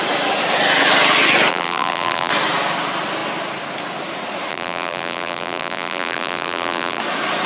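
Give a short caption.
Passing motor traffic.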